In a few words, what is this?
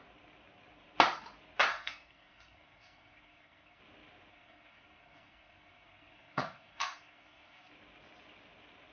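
paper glider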